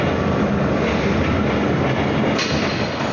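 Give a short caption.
Railway turntable slowly rotating with a locomotive aboard.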